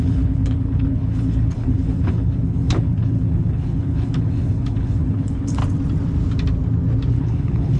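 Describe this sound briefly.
Engine of a 48-foot fishing boat running at a steady drone, with scattered light clicks and knocks on top.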